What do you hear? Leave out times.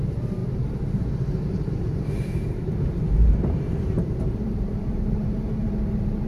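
Steady low rumble of a car idling, heard from inside the cabin.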